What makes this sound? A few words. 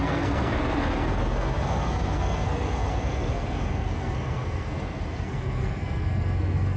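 truck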